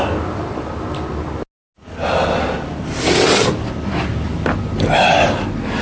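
A man's loud, breathy exhales, two of them about two seconds apart, each a sigh or huff of breath. A brief total dropout at an edit comes just before them.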